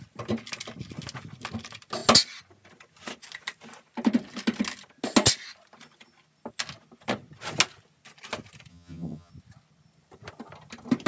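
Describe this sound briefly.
Power drill boring holes through a plastic truck bed liner for rivets.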